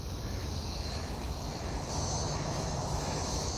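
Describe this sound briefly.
Steady outdoor background of insects buzzing in the woods, over a constant low rumble.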